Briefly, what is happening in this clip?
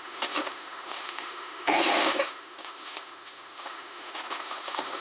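Electric sewing machine stitching through paper in three steady runs with short stops between them.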